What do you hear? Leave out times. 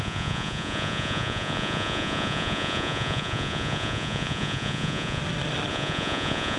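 Kawasaki Z900's inline-four engine at full throttle, its pitch climbing slowly as speed builds toward about 258 km/h.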